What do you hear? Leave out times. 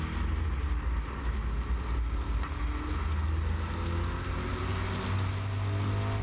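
Camaro street stock race car's engine at racing speed, heard on board, its pitch rising and falling again and again as the driver gets on and off the throttle through the corners.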